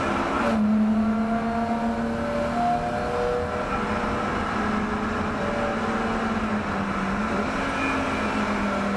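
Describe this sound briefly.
1989 BMW E30 325i's 2.5-litre straight-six, heard from inside the stripped cabin, pulling hard on track. Its pitch climbs slowly for long stretches and falls sharply a few times, over a steady rumble of tyre and road noise.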